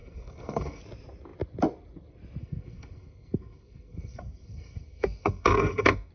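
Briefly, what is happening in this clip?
A table knife scraping jam across toast and clinking against a glass jam jar, with scattered clicks and knocks as the jar is handled.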